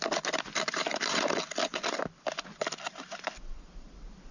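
Gloved hands rubbing and clapping together to knock snow off: a quick, irregular run of dry crunching scrapes that stops about three and a half seconds in, leaving only a faint low rumble.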